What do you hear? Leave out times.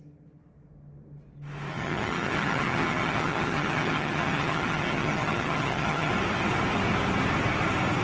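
New Holland Workmaster 75 tractor's diesel engine running steadily as the tractor creeps forward.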